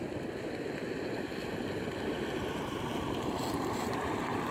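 Sea waves breaking on a beach: a steady rushing wash of surf that slowly swells in level, with some wind on the microphone.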